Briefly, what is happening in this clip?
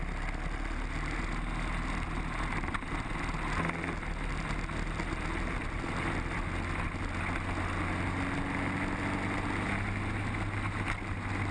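Briggs & Stratton four-stroke kart engine, heard onboard at racing speed. The engine note drops and rises several times as the kart lifts for corners and accelerates out of them.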